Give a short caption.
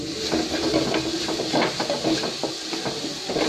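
Vegetables sizzling in hot oil in a metal kadai while a wooden spatula stirs and scrapes them against the pan.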